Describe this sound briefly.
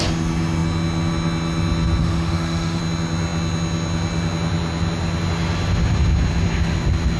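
Electric engine-hatch lift motor on a Cigarette 39 Top Gun Unlimited powerboat running as the hatch is raised.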